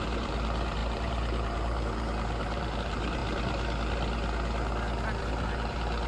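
Wooden fishing boat under way: its engine running with a steady low drone, and water rushing and splashing along the hull. The sound drops out for a split second near the start.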